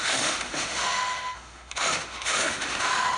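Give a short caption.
Traxxas X-Maxx RC monster truck's brushless motor (a 4985 1650kv on a Hobbywing Max 6 ESC) whining, rising and falling in pitch as the throttle comes on and off, with several short loud bursts of tire noise on concrete.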